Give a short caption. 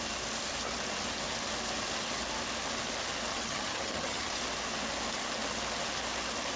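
Sliced pork, fish cake strips and shiitake mushrooms sizzling steadily as they are stir-fried in a stainless steel pan.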